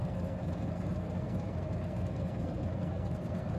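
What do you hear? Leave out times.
Steady low rumble of idling engines in a traffic jam of motorcycles, cars and a bus, with a constant hum over it.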